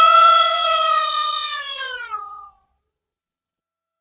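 A toddler crying: one long wail of about two and a half seconds, held steady and then falling in pitch as it fades out.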